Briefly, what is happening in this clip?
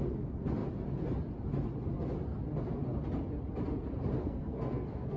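Train running across a steel bridge, heard from inside the carriage.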